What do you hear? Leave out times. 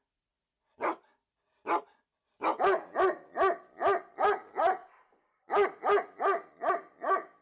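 A dog barking: single sharp barks at uneven intervals.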